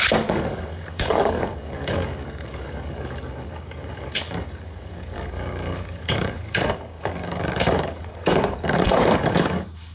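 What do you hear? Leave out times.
Metal-wheeled Beyblade spinning tops, including Flash Sagittario, spinning in a plastic stadium and knocking together.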